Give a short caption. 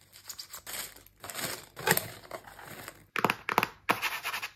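Stickers being peeled from their backing and pink tissue paper and a cardboard gift box being handled during order packing.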